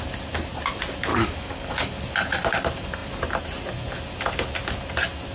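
Screwdriver tightening the screws of a Patriot chainsaw's plastic top cover: faint, irregular small clicks and ticks, with a quick run of them about halfway through.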